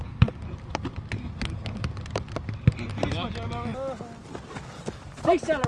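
Quick footfalls of football boots on grass as a player steps rapidly through a speed ladder: a run of short, irregular taps. Faint voices talk in the background around the middle and again near the end.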